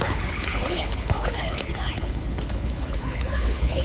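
Scattered calls and shouts from children and adults across an outdoor football court, with running footsteps and a few sharp knocks. A steady low rumble sits underneath.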